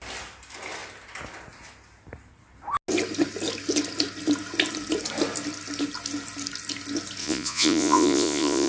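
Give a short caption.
Tap water running into a sink basin as a kitten is washed under the stream by hand, with small splashes.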